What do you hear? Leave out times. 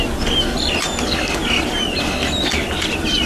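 Small birds chirping over and over, with scattered sharp knocks and taps from work on the bamboo roof frame, over a low steady rumble.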